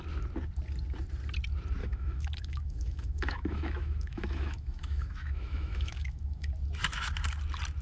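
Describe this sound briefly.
Hands splashing and sloshing in shallow muddy water in irregular bursts over a steady low rumble.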